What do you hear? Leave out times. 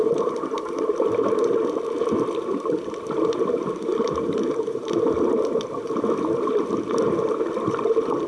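Underwater sound picked up by an action camera's microphone while submerged.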